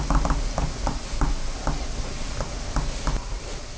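Stylus writing on a tablet: a run of small taps and scrapes, several a second, that stop about three and a half seconds in. A steady low hum lies underneath.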